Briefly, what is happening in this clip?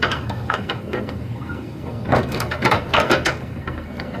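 A key and the metal lever handle of a glass door clicking and rattling as the lock is tried, in a few short bursts.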